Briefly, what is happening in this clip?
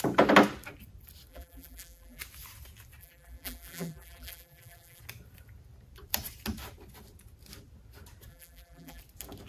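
Blue painter's tape pulled off the roll and torn into strips, several sharp rips among quieter rustling as the tape is pressed onto a rubber trunk weatherstrip seal.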